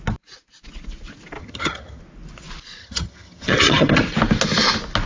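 Parts of a car radio's metal CD mechanism being handled and worked loose by hand: a few faint clicks and taps, then about three and a half seconds in, a second or so of scraping and rattling of metal and plastic.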